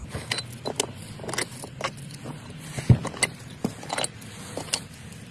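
Loose stainless steel screws and bolts clinking together as they are handled, a series of scattered light metallic clicks, with one louder knock about two and a half seconds in.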